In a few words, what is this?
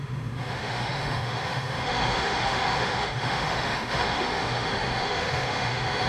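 television static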